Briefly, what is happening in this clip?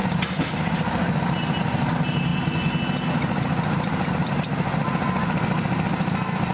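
Gravy sizzling and bubbling on a large iron tawa as a wooden spatula stirs it, under a steady low engine-like drone.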